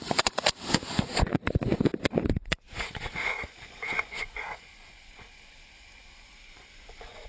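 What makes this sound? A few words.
camera housing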